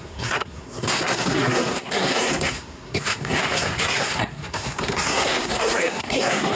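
Zippers on fabric travel pouches being pulled and the pouch fabric rustling as small items are slipped in. The result is a series of irregular short scratchy noises, each lasting about half a second to a second.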